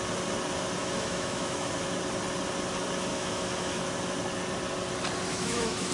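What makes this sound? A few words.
honey bees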